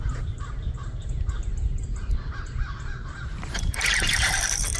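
Crows cawing repeatedly over a steady low wind rumble on the microphone. About four seconds in, there is loud, close rustling and whirring as the rod and spinning reel are handled.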